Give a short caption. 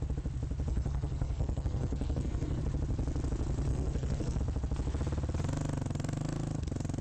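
Off-road dirt bike engine running and revving up and down several times, with clattering and scraping from riding over rough ground and brush.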